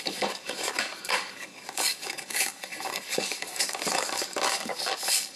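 Packaging on a trading card box being crinkled and torn open by hand: an irregular crackle with sharp snaps, the loudest about half a second and a second in.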